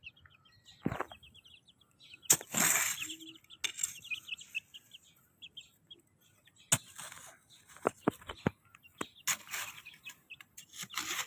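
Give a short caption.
Young chickens peeping in runs of short, high chirps while they scratch and peck in loose dirt and gravel, with scattered clicks and scuffs.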